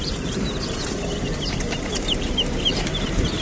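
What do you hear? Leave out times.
A flock of domestic chicks peeping continuously, many short high chirps overlapping.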